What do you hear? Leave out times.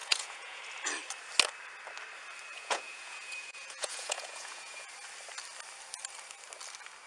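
Footsteps on dirt and gravel with irregular clicks and knocks of a body-worn camera and duty gear as the wearer walks.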